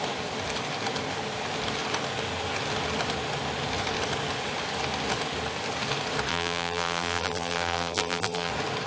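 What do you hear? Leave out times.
N scale freight cars (Micro-Trains box cars and tank cars) rolling past at speed on model railroad track, a steady rushing clatter of small wheels on rail.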